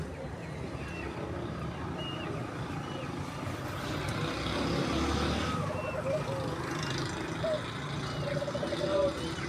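Birds calling in an aviary: short high chirps about once a second, then lower repeated calls in the second half, over a steady low background rumble like distant traffic.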